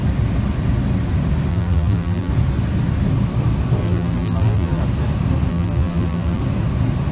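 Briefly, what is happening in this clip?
Subway train running, heard from inside a crowded car: a steady low rumble with passengers' voices faint beneath it.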